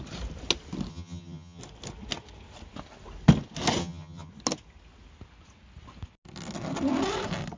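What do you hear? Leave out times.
A hard-shell plastic suitcase being handled and opened: irregular knocks, clicks and scrapes from its shell, wheels and fittings.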